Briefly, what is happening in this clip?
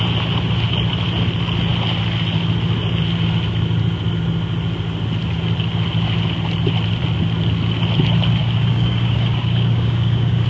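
Outboard motor of a small boat running steadily at low speed, a constant even hum that does not rise or fall.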